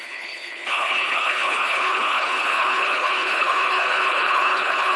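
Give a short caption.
HO scale model train running along the track.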